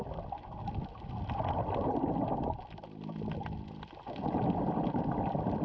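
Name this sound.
underwater water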